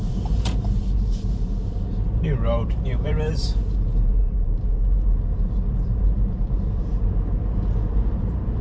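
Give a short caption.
Steady low rumble of a car being driven, heard from inside the cabin: engine and tyre noise on the road.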